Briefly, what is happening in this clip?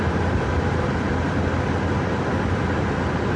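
Steady car noise heard from inside the cabin: an even engine and road hum that stays unchanged throughout.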